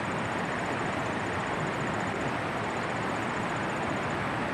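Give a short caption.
Steady outdoor background noise, an even hiss.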